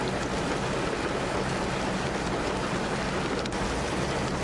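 Heavy rain pouring steadily onto a flooded street, a dense continuous hiss of rain on water, with a low engine hum underneath.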